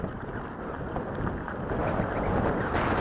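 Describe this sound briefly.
Wind buffeting the microphone of a camera on a mountain bike riding a rocky dirt singletrack, mixed with tyre crunch on gravel and frequent small jolts and rattles from the bike.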